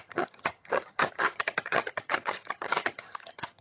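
Plastic packaging being handled as a figure is worked out of it: a quick, irregular run of crinkles and clicks.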